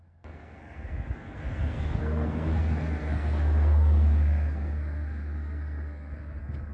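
A gust of wind buffeting the microphone: a loud rushing rumble that starts abruptly about half a second in, swells to its peak in the middle and slowly eases off.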